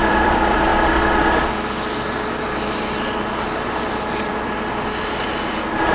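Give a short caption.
An engine idling with a steady drone and a constant hum.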